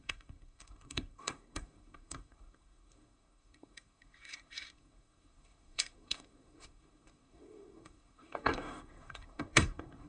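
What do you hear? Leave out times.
Lego Technic plastic parts being handled and pressed together: irregular clicks and snaps of pins, beams and gears going into place.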